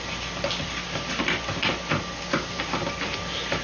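A bubble humidifier bottle being threaded by hand onto an oxygen concentrator's outlet nut: faint, irregular small clicks and ticks from the turning threads and the fingers on the plastic.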